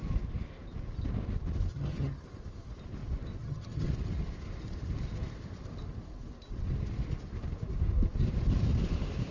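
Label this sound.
wind, starting pistol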